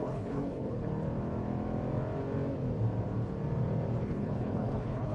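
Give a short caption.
A 1.3-litre turbocharged three-cylinder engine under hard, full-throttle acceleration from a standstill to about 60 mph, heard from inside the cabin.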